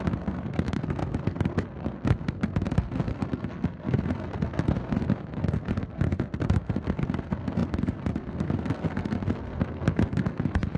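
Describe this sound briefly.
Aerial fireworks display: a dense barrage of shell bursts, many loud bangs following one another in quick succession with no break.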